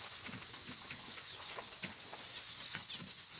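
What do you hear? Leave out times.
Dense chorus of farmed field crickets chirping, a steady high-pitched trill, with scattered faint clicks underneath.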